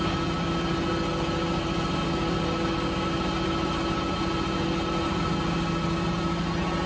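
Mechanical cherry harvester running steadily, an even engine-and-machinery drone with a few constant tones in it. Near the end the higher part of the sound suddenly drops away.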